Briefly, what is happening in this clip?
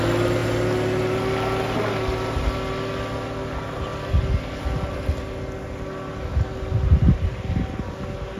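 Motor of a radio-controlled model runabout driving it across a pond, with water rushing off the hull.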